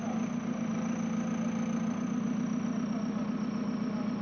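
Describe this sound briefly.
Backhoe loader's diesel engine running steadily while its digging arm works a trench, with a thin high whine above it and a few knocks.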